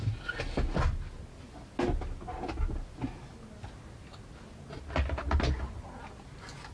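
Objects being handled and shifted during rummaging: a few sharp knocks and clacks, the loudest about one and two seconds in, then a short cluster of clatter and rustle about five seconds in.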